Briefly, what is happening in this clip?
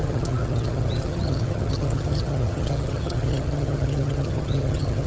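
Oriental greenfinch giving soft, short call notes several times while feeding, with small sharp clicks as it shells seeds. A steady low wind rumble runs underneath.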